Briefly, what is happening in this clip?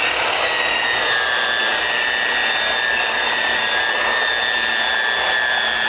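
Large electric polisher-sander buffing wax on a fibreglass gelcoat hull, running with a steady whine.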